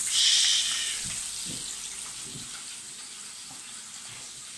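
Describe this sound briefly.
Flour-dredged vobla (Caspian roach) frying in hot oil in a pan, a steady sizzle.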